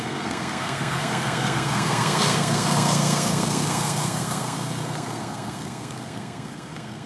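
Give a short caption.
Motor vehicles passing by.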